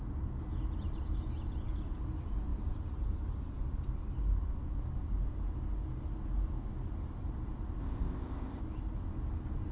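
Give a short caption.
Birds chirping and trilling over a steady low rumble.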